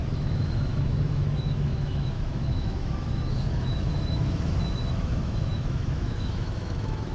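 Steady, loud rumble of dense city traffic, mostly motor scooters with some cars, their engines and tyres blending together.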